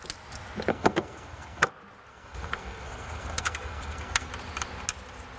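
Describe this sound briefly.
Scattered clicks and light metal clinks of hands working on parts in a car's engine bay.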